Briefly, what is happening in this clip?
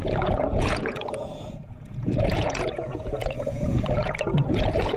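Scuba divers' exhaled bubbles gurgling and rushing past an underwater camera, coming in irregular surges and short bursts.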